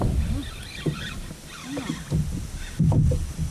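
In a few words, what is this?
water lapping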